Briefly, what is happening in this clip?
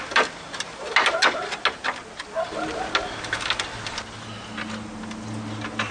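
Scattered clicks and knocks of hand tools on the plastic grille and its fasteners being worked loose.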